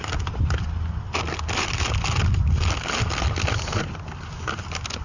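Trash bags and discarded packaging rustling and crinkling as items in a dumpster are handled, in irregular crackles that are busiest in the middle and thin out near the end, over a low rumble of wind on the microphone.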